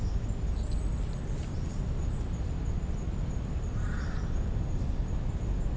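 Steady low outdoor background rumble with a thin, high steady whine running through it, and a brief faint sound about four seconds in.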